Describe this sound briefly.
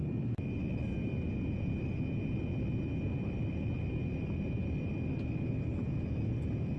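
Steady roar of a Boeing 787 Dreamliner in flight, heard inside the cabin at a window seat.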